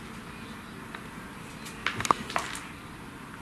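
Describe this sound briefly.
A cat teaser wand and its ribbon flicked over a laminate floor while a Thai cat pounces and scrabbles at it: about four short bursts of sharp clicks and crinkly rustling.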